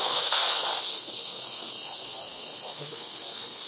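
Helium hissing steadily from the high-pressure latex tip of a balloon inflator as it fills a bubble balloon.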